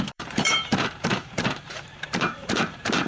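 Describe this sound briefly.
Small chili peppers being tipped by hand into a wooden mortar.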